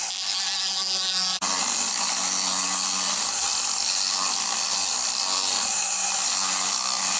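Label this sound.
dental float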